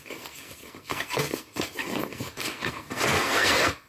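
A cardboard paint-by-number kit box being opened by hand: small taps and handling noises, then a rub of under a second near the end as the lid slides off the base.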